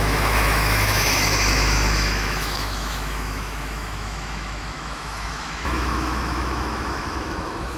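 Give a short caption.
Road traffic passing.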